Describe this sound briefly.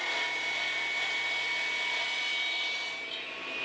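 iQ dry-cut masonry saw, with its built-in dust vacuum, running under load as its blade cuts through a manufactured stone panel: a steady motor whine over a grinding hiss.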